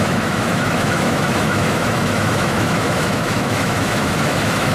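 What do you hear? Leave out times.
Claas Lexion 580 combine harvester running steadily under load while cutting wheat, a constant machine drone.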